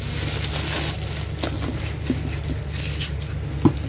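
Plastic bubble wrap crinkling and rustling as pistons are handled in their packaging, with small clicks and one sharper knock near the end, over a steady low hum.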